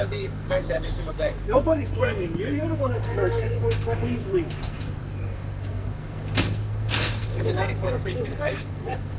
Brooklyn, Bedford Avenue.
A conversation about a bike parking spot.
By JM Charcot.
Brooklyn, NY, USA, 5 September 2010